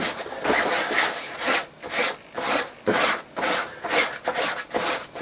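A block of paraffin and beeswax rubbed in quick back-and-forth strokes over a jacket's fabric, about two to three scratchy strokes a second: the wax being worked into the cloth to waterproof it.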